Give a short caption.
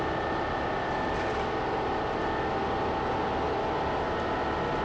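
Inside a 2011 New Flyer Xcelsior XD40 transit bus under way: its Cummins ISL9 inline-six diesel and Allison B400R6 automatic transmission running steadily with road rumble, carrying several held whining tones.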